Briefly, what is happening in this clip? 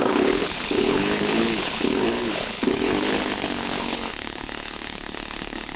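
Super Tigre .45 two-stroke glow engine on a model airplane, revved up and down in repeated throttle bursts.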